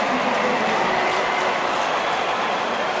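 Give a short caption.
Steady din of a large football stadium crowd, an even wash of many voices with no single sound standing out.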